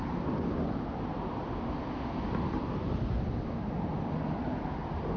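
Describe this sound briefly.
Steady road traffic: cars driving along a multi-lane avenue, a continuous rush of engine and tyre noise with single vehicles swelling past now and then.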